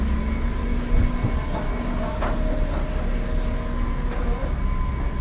cologne, mülheim, berliner str, am marktplatz
morgens am durchgang vom marktplatz zu angrenzender starssenbahnlinie, das singen einer kreissage überliegt in intervallen dem allgemeinen treiben.
soundmap nrw: social ambiences/ listen to the people - in & outdoor nearfield recordings
31 December 2008, 22:27